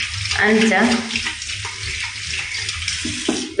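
Water running steadily from a tap, then shut off abruptly near the end, with a few spoken words about a second in.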